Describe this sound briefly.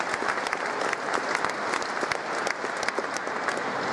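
Large audience applauding, many hands clapping in a steady, dense patter in a big stone hall.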